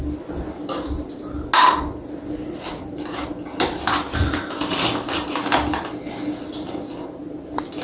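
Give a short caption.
Paperboard drink carton handled and its gable-top spout pried open by hand: scattered soft crackles and taps.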